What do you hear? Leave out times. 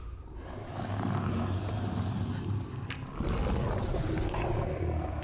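Growls of the Indominus rex, the film's genetically engineered dinosaur, coming in several low-pitched stretches.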